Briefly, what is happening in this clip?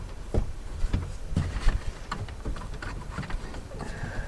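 Scattered light clicks and knocks of electrical wires and metal parts being handled inside an open breaker panel.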